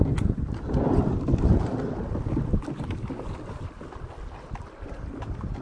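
Wind buffeting the microphone over the rush and splash of water along a coastal rowing boat's hull as it is rowed through moderate chop. The wind and water noise eases off over the last few seconds.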